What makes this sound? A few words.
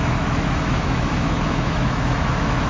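diesel engine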